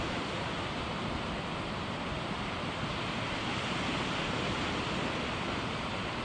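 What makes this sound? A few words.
surf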